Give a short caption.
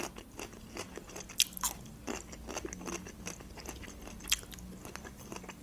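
Close-miked chewing and biting of a crisp fresh cucumber: irregular small crunches and wet mouth clicks.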